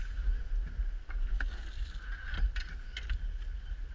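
Wind rumbling on the microphone in an open fishing boat, with a steady high hum underneath. A handful of sharp clicks and knocks come from the heavy snagging reels being cranked and from gear against the boat.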